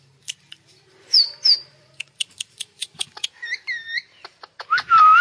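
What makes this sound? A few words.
whistling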